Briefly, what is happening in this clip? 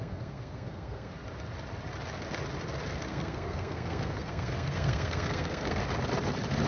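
Ryko Softgloss XS automatic car wash scrubbing the car, heard from inside the cabin: soft-cloth brushes slapping and water spraying against the windshield in a loud, rain-like wash of noise.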